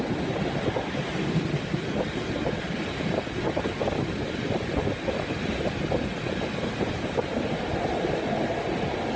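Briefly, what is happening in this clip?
Czech class 451/452 'Žabotlam' electric multiple unit pulling out and gathering speed, heard from the open window with the rumble of the running gear and rushing air growing louder. Wheels clack over rail joints.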